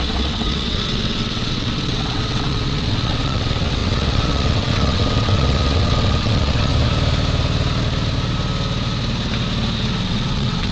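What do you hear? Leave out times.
Renault Safrane LPG-converted V6 engine idling steadily, with a thin steady whine over the engine note.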